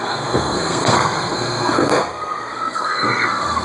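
Fireworks going off around the neighbourhood: a bang about a second in and a sharp crack about two seconds in, the loudest, followed by a short wavering whistle.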